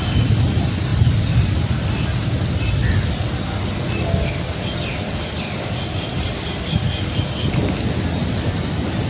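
Outdoor ambience after rain: a low, uneven rumble of wind on the microphone, with small birds giving short high chirps about once a second.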